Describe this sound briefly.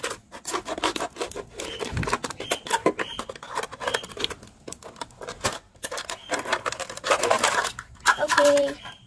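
Utility knife blade sawing through a thin plastic water bottle: an irregular run of scratchy clicks and crinkles as the plastic is cut and flexed.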